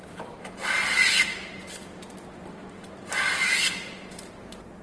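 Transitional hand plane, a wooden body with metal parts, taking two strokes along the edge of a board. Each stroke is a short shaving hiss lasting about half a second, one about a second in and the next about two seconds later.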